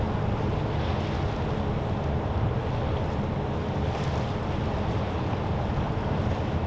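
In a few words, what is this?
ferry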